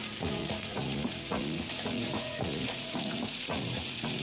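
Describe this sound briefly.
Sliced potatoes and red onion sizzling in oil in an aluminium frying pan, with a metal spoon stirring and scraping them against the pan in scattered sharp clicks.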